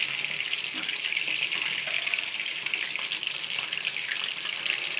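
Besan- and masala-coated fish pieces deep-frying in hot oil in a kadhai, the oil sizzling and crackling steadily.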